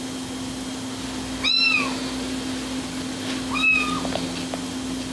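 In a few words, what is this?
kitten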